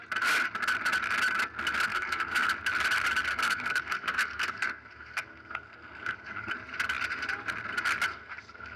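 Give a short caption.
Rally car's engine running hard on a gravel stage, heard from inside the cabin, with a dense patter of stones and gravel clattering against the car's underside.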